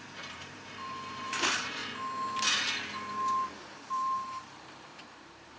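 JCB 542-70 Agri Xtra telehandler's reversing alarm beeping four times, about once a second, over its running engine as it backs away. Two short, loud rushing noises come early in the beeping.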